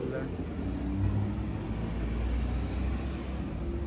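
Steady low rumble of street traffic, a motor vehicle running close by.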